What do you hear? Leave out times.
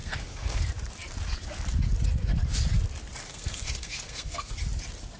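Miniature pinscher puppies giving a few short, high whines or yips now and then.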